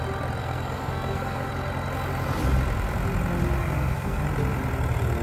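Farm tractor engine running steadily, then louder and rougher from about two seconds in as the front loader's grapple arm works.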